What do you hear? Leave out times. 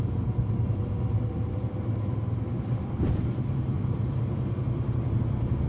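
A Cummins ISL9 inline-six diesel in a NABI 40-foot transit bus, heard from inside the bus.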